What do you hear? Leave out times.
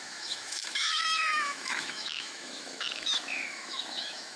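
Kittens mewing now and then: a few short high mews that bend in pitch.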